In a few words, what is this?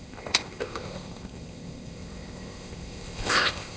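trolling motor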